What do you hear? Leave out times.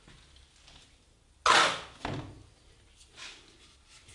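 Plastic smoothing trowel scraping across fresh plaster in a door reveal, in several long drawn strokes with pauses between them, broken by a few sharp clacks of the trowel.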